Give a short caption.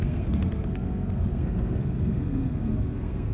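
Steady low engine and road rumble inside a moving city bus.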